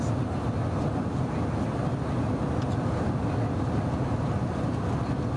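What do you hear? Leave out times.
Steady airliner cabin noise in flight: the even rush of engines and airflow, unchanging in level.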